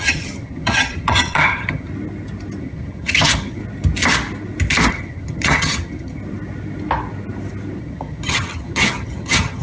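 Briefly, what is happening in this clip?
Chef's knife dicing a fennel bulb on a wooden cutting board.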